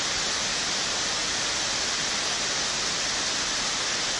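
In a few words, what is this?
waterfall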